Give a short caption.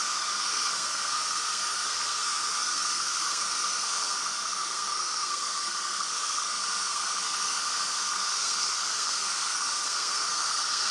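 Marquart MA-5 Charger biplane in flight, heard from a strut-mounted camera: a steady rushing hiss of wind and engine noise.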